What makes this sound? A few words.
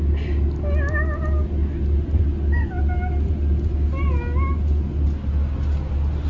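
meowing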